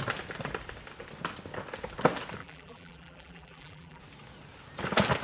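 Tree branches cracking and rustling under an African elephant's weight as it pushes against the tree: scattered snaps, one sharp crack about one and a half seconds in, and a burst of cracking near the end.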